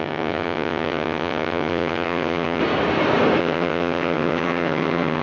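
An airplane passing low overhead: a steady rushing engine noise with no clear tone, slowly growing louder and peaking near the end.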